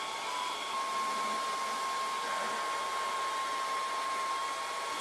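Longer B1 30W diode laser engraver running a job: a steady hiss of air from its air-assist nozzle, with a thin high whine from the machine that stutters for about the first second, then holds steady.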